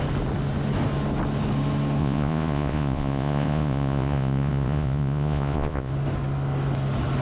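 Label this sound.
outboard motor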